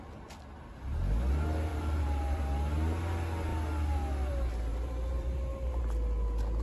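Mercedes-Benz SLK230's supercharged 2.3-litre four-cylinder engine starting about a second in, rising in pitch, then settling into a steady idle that sounds good.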